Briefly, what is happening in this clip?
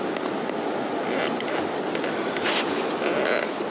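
Steady rush of river water and wind, with irregular sharp clicks from a large conventional fishing reel as a heavy fish is played on the line.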